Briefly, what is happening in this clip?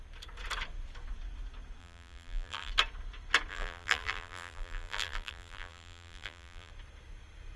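Steel safety chains clinking and rattling in short clusters as they are hooked around a dump truck's rear bumper, over a low steady rumble.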